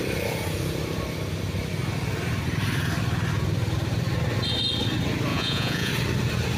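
Steady low hum of a motor engine running, with two brief high chirps about five seconds in.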